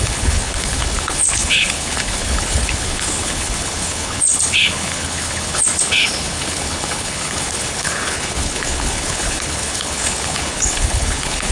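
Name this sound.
songbird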